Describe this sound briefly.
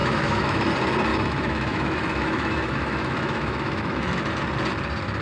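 Steady rumble and clatter of tunnelling machinery, with conveyors carrying excavated clay back from the tunnel shield.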